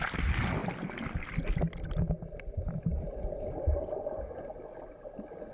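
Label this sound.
water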